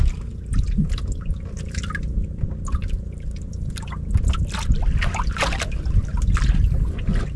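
Water dripping and splashing in short, irregular bursts over a steady low rumble.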